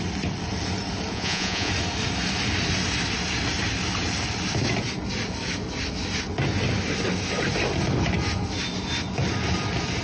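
Noodles stir-frying in a large wok: a steady hiss of the gas flame and the sizzle. A metal ladle clanks and scrapes against the wok several times as the chowmein is stirred and tossed.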